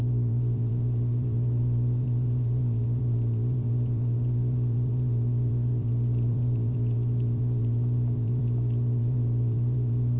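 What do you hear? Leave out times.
Steady low electrical hum with overtones, unchanging in pitch and loudness.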